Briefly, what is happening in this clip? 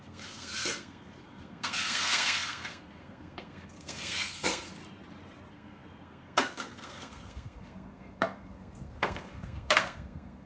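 Metal baking sheets being slid out of a commercial oven and along a tray rack.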